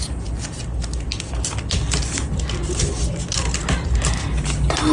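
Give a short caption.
Origami paper being creased and handled by fingers while a flap is tucked in: soft, irregular crinkles and small ticks of the folding paper.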